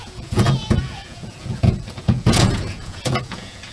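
Wiring harness being pulled by hand up through the camper floor: irregular rubbing and scraping of the wires, with a handful of short knocks, the loudest about two and a half seconds in.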